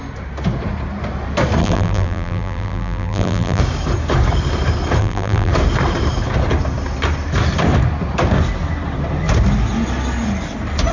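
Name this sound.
garbage truck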